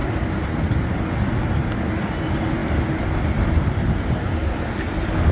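Steady low rumble of a running motor, with a faint constant hum.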